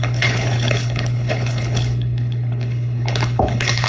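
White chocolate wafers pouring from a plastic bag into a glass measuring cup, clattering in a run of small irregular clicks, with the bag crinkling. There is a few louder knocks near the end, over a steady low hum.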